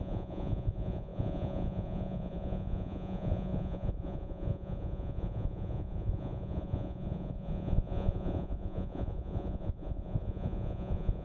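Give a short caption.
Car engine running under way with road noise.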